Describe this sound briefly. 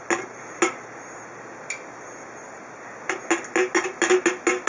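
A budgerigar pecking and biting at the pull tab and rim of an aluminum soda can.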